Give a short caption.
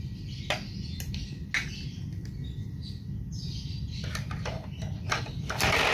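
Birds chirping continually in the background. Plastic toy pieces click and clatter as they are handled.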